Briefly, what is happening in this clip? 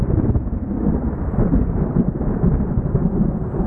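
Thunder rumbling and rolling continuously.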